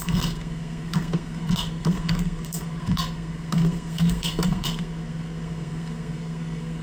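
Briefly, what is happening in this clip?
Computer keyboard keys and mouse buttons clicking at irregular intervals, sometimes in quick runs of two or three, over a steady low hum.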